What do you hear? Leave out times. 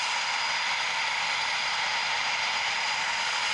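Eurofighter Typhoon jets' twin EJ200 turbofan engines running at low power as they taxi, a steady loud whine with high tones over a constant rush.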